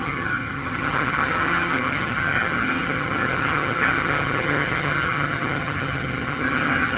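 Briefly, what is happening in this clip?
Indistinct background voices over a low rumble.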